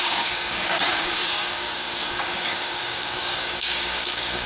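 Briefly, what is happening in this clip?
Sewer inspection camera and its push cable being fed into a four-inch cast iron cleanout. Irregular sharp clicks and knocks.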